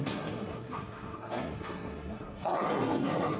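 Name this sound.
bowling ball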